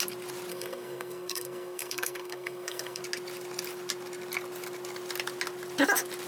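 Scattered light clicks and taps of the plastic body shell of a Huina 580 RC excavator being fitted back onto its chassis by hand, with a short louder rattle about five and a half seconds in. A faint steady hum runs underneath.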